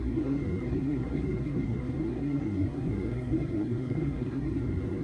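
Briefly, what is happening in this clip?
Boeing 757 jet engines heard from inside the cabin during the climb after takeoff: a steady low roar with a few constant hum tones over it.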